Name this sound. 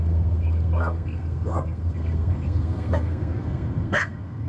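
dog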